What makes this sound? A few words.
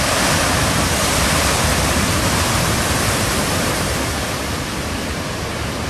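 ocean waves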